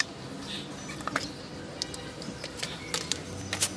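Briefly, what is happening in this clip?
A pressure washer runs and sprays water onto plastic washing-machine panels, a steady motor hum under a loud hiss.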